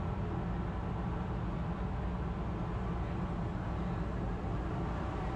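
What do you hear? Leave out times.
Steady low rumble of a car-passenger ferry's engines, heard on deck while under way.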